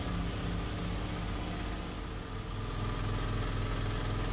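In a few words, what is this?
tumble dryer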